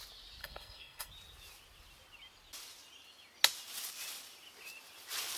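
Footsteps and rustling on dry leaf litter with scattered small clicks of twigs, and a single sharp crack a little past halfway, the loudest sound. Faint birdsong in the background.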